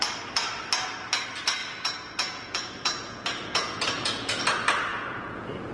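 Hammer blows on steel driving a bolt into place: sharp ringing strikes about three a second that quicken near the end and stop about four and a half seconds in.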